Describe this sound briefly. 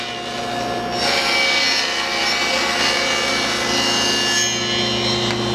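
SawStop table saw running while a large sheet of half-inch Baltic birch plywood is fed through the blade: a steady motor hum under the hiss of the blade cutting.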